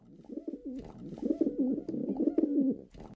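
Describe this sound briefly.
Feral pigeons cooing.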